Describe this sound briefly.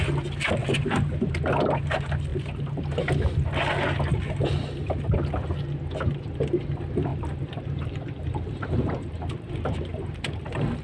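Crabs being handled in a plastic tub: irregular clicks and knocks of shells and claws against each other and the plastic, with rustling as blue swimming crabs are picked out of a fishing net.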